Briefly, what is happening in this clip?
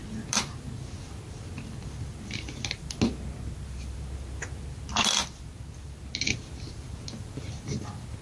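Plastic LEGO bricks clicking and clattering as a small brick car is handled and pieces are fitted onto it: irregular sharp clicks.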